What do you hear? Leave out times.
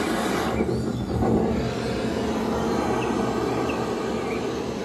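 Small LPG canister torch burning with a steady hiss of flame as it melts a brass rod.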